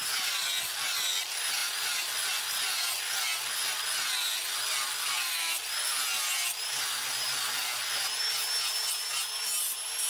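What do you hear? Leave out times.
Handheld angle grinder with a flap disc grinding a steel knife blank: a steady rasping grind, the motor's whine wavering in pitch throughout.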